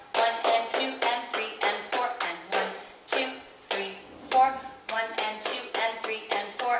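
Hand claps keeping a steady beat. One clap per beat (quarter notes) gives way to two claps per beat (eighth notes), and the switch from single to doubled claps comes twice.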